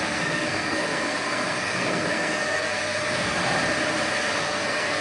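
A steady mechanical hum over a constant hiss, with a faint high whine held at one pitch and a single click at the very start.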